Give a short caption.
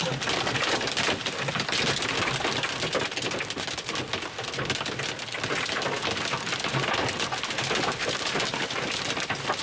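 Hail and rain pelting a car's roof and windshield, heard from inside the vehicle as a dense, unbroken clatter of impacts.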